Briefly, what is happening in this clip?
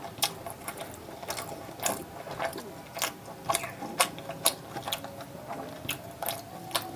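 Close-miked eating sounds: wet chewing and mouth clicks while eating puri soaked in chicken curry, with fingers squishing through the curry. Irregular short clicks throughout.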